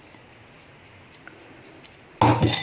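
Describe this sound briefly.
Frothy yeast-and-sugar water poured from a cup into a bowl of flour, faint and soft.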